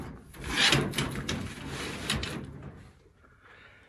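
Rough scraping and rubbing, loudest about a second in and fading away over the last second or so.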